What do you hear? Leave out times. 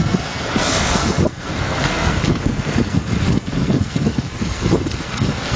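Flatbed tow truck running while a car is winched up its tilted bed.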